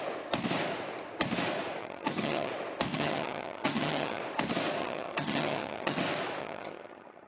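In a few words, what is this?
pistol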